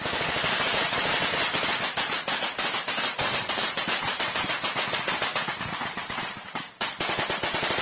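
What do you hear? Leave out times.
Loud automatic rifle fire in a jungle firefight: rapid overlapping shots in long bursts.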